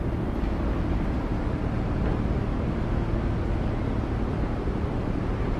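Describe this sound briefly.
Steady low outdoor rumble of city waterfront ambience, with a faint continuous machine-like hum under it and no distinct events.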